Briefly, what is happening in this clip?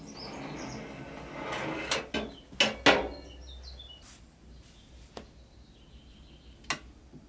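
Metal oven rack scraping and clattering as it is handled.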